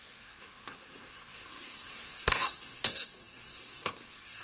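Cauliflower florets sizzling as they shallow-fry in oil in a metal kadhai. From about two seconds in, a metal spoon stirs and scrapes the pan in five or six loud, quick strokes.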